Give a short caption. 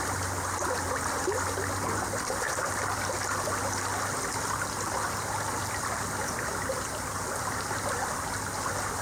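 Shallow river rippling and splashing over stones and riffles in a steady, even flow.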